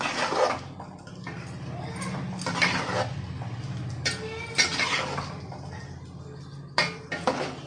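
Metal ladle stirring thick rice-and-jaggery pudding in a steel pot, with scattered scrapes and clinks of the ladle against the pot. A steady low hum runs underneath.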